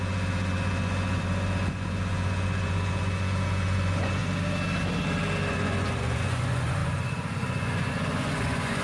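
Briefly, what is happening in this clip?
New Holland LX885 skid steer's three-cylinder diesel engine running as the machine drives and works its bucket.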